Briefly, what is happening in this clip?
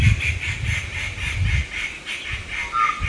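Birds calling in forest.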